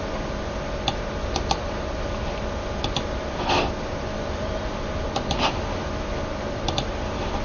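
A handful of faint, scattered clicks from a laptop's keys and mouse buttons as text is copied and windows are switched, over a faint steady electrical hum.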